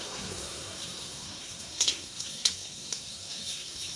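Cumin seeds and a bay leaf sizzling in hot oil in a pan, a steady hiss with a few sharp crackles about two seconds in and again a little later as the cumin crackles.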